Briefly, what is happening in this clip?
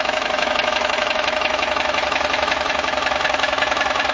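Fairbanks-Morse Model 32D two-stroke stationary diesel engine running steadily with a fast, even exhaust beat.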